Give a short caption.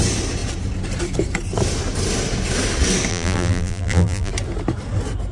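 Cabin air filter being pushed into its plastic housing behind the glovebox: scraping and rustling as the filter slides in, with scattered clicks and knocks of plastic, over a steady low hum.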